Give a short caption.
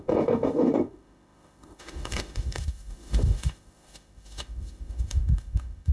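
Camp coffee being made.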